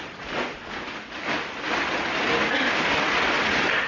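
A large plastic bag rustling and crinkling as it is carried close past the microphone and handled on the floor, growing louder near the end.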